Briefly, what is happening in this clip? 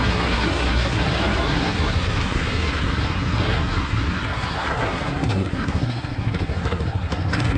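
Go-kart engine running at speed under a steady rush of noise.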